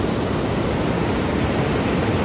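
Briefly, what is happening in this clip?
Ocean surf breaking and washing up a sandy beach.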